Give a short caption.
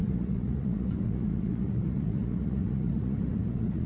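Steady cabin noise of a Boeing 787-8 airliner in flight, heard from a window seat over the wing: a constant low rumble of engines and airflow at a level, unchanging pitch, with a faint high hum above it.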